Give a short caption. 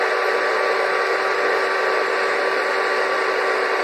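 Flipkart SmartBuy induction cooktop switched on with a short button click.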